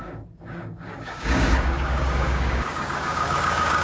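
Engine sound that swells suddenly about one and a half seconds in, with a deep rumble, then runs loudly and steadily with a high tone over it.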